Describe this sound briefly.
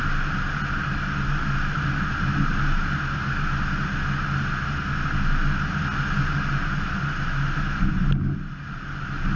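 1968 Pontiac LeMans engine running as the car cruises, heard over its hood along with steady wind and road noise.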